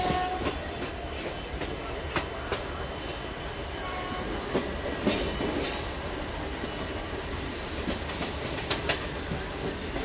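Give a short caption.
Diesel locomotive passing close by with wagons in tow: a steady loud rumble of engine and wheels on the rails.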